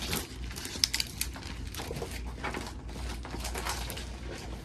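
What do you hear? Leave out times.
Large diamond painting canvas being reverse-rolled to flatten it, its plastic cover film crinkling and rustling irregularly.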